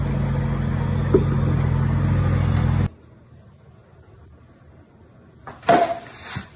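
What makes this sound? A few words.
baseball bat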